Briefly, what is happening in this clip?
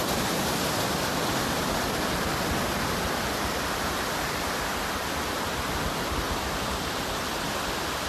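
Ocean surf breaking and washing up the beach in a steady rush.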